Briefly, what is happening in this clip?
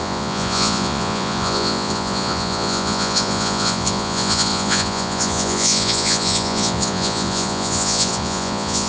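Small black glassy lumps being shifted about in a palm, giving scattered faint clicks and brief rustles over a steady low hum.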